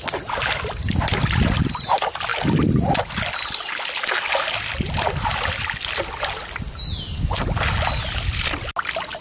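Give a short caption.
Pond water splashing and sloshing around a person wading waist-deep and flicking a fishing rod, with irregular splashes and drips.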